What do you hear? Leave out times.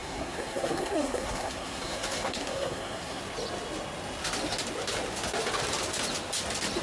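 Domestic pigeons cooing.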